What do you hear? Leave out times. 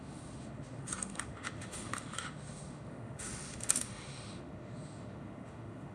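Small hard plastic model-kit parts clicking and rattling against each other as they are handled and picked through by hand, in scattered bursts with quiet gaps between.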